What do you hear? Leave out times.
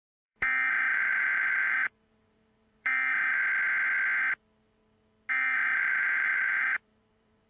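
Emergency Alert System tones announcing a severe thunderstorm warning.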